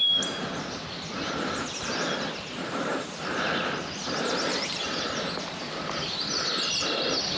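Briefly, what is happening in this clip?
Creek water with irregular splashing from a hooked smallmouth bass being fought, and a bird chirping a few times.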